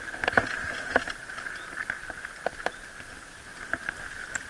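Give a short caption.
Mountain bike rolling over a dirt and gravel track, with frequent clicks and knocks from tyres on stones and the bike jolting, over a steady high-pitched buzz.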